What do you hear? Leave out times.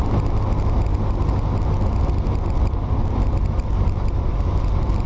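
Engine and road noise heard inside the cabin of a moving van.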